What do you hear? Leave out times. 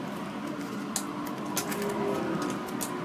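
Sheets of newspaper rustling and crackling as they are spread and pressed over a wooden box, with scattered sharp crinkles.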